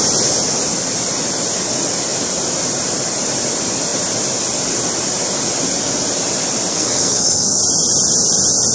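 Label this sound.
waterfall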